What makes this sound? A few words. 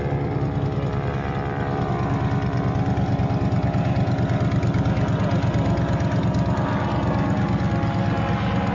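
ultralight aircraft engine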